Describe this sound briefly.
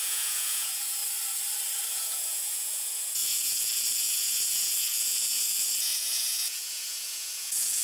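Waterjet cutter's high-pressure water jet hissing steadily as it cuts through thick off-road truck tire tread, stepping louder and softer several times.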